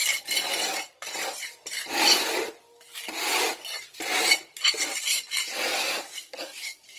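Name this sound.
trowel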